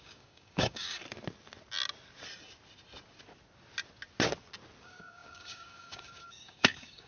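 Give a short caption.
Clamshell post-hole digger jabbing into the ground: a scattering of sharp, irregular thuds and scrapes.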